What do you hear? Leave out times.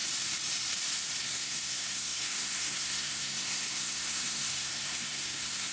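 Food sizzling as it fries in a hot pan, a steady crackling hiss.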